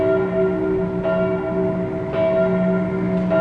Neukölln, Berlin, Deutschland - Totengeläut zum Gedenken an auf der Flucht gestorbene Menschen
Recorded from my balcony: on the event of the global refugees day, churches were called to chime bells for refugees who died while fleeing. Luckily the one in Nansenstrasse joined.
This is a 3 min extract from a recording 8 pm until 8.15 pm.
beyerdynamic mic / sound device recorder